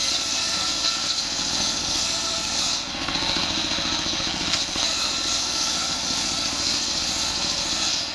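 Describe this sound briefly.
Belt-driven circular saw bench powered by a stationary single-cylinder diesel engine, running steadily while its blade rips jackfruit-wood planks lengthwise, the cutting noise swelling and easing as each board is fed through.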